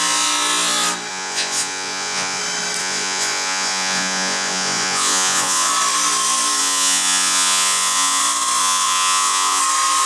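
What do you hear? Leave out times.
Hammer union grinder at work: two motor-driven grinding discs square up the wings of a hammer union wing nut while a hydraulic motor turns the nut, making a steady motor hum under a hissing grind.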